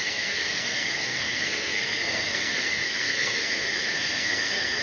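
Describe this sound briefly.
Saxon IV K narrow-gauge steam locomotive hissing steam as it creeps slowly forward, a steady high hiss without distinct chuffs that grows louder as it draws near.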